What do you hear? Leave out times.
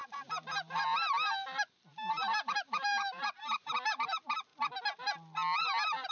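A large flock of geese honking and calling, many overlapping calls in a dense, continuous chorus broken only by brief gaps.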